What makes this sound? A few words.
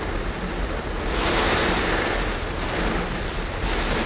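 rain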